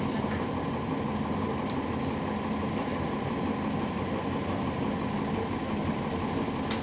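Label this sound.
bus engine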